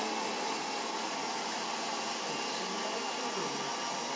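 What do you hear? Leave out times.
Glass-jar countertop blender switched on and running steadily at full speed, puréeing frozen corn with a little boiling water. The motor is loud.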